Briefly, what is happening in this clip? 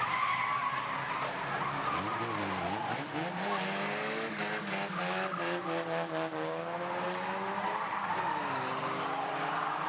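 Banger stock car engines racing on an oval, several running at once and revving up and down as the cars lap and pass.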